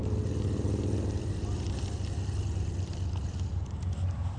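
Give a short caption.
An engine running steadily, a low pitched rumble, with a few light clicks over it.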